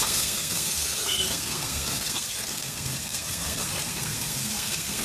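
Chopped garlic, ginger and green chillies sizzling steadily as they are dropped into hot oil in a kadhai: an even, high-pitched hiss.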